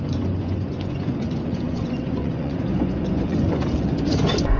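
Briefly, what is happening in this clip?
Off-road 4x4's engine running steadily as it climbs a rocky gravel track, heard from inside the cab.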